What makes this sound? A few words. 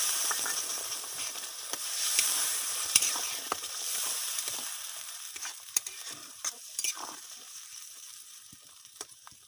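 sizzling pan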